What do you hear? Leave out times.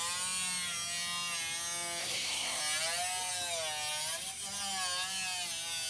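Electric angle grinder with a flap disc grinding rust off a car's steel door sill, its whine falling and rising again and again as it is pressed in and eased off.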